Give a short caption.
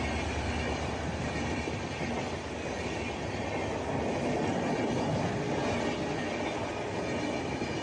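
Express passenger train passing close by at speed: a continuous rumble with wheels clattering over the rail joints as coach after coach goes past.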